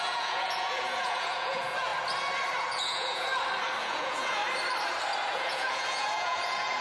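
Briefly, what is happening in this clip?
Live basketball game sound in a large, nearly empty hall: players and benches calling out, a basketball being dribbled and sneakers squeaking on the hardwood, all echoing in the hall.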